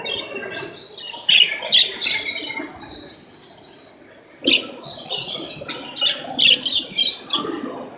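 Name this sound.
budgerigar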